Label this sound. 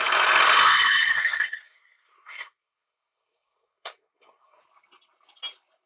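milling machine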